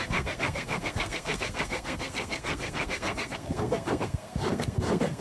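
Coloured pencil scratching on paper in quick back-and-forth shading strokes, many in a row, with a brief lull a little past the middle.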